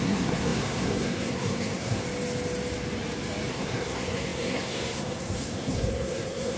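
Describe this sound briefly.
Octane thread-sucking machine running: its vacuum motor gives a steady rush of air with a steady mid-pitched hum as the nozzle sucks loose threads off stitched garments and cuts them.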